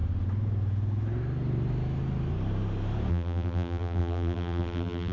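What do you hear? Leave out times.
Honda Talon X side-by-side's parallel-twin engine running steadily as it drives the trail.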